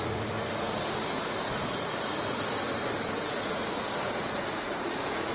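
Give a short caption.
Vehicle lift lowering a car.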